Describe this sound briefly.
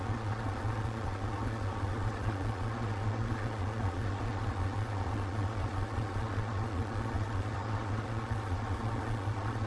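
Schulthess Spirit 6155 front-loading washing machine spinning its empty drum at a steady speed in the spin cycle. It gives a steady motor hum with a low drone, holding the same pitch throughout.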